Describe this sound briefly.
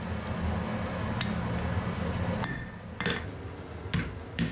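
Hand hammer striking red-hot wrought iron on a steel anvil in a steady rhythm of sharp blows.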